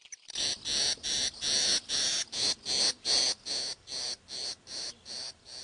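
Barn swallow nestlings begging from the nest: a rapid run of high-pitched calls, about four a second, growing weaker near the end.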